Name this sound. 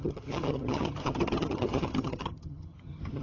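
handling noise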